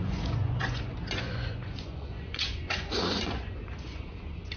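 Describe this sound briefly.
Fingers mixing soft rice and dal on a steel plate, with soft squishing, scattered small clicks and a few mouth sounds from chewing.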